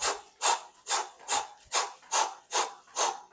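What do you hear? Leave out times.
Sneakers scuffing and tapping on an exercise mat during fast mountain climbers.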